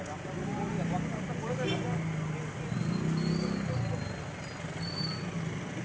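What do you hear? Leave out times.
Men's voices talking over a steady low vehicle-engine hum.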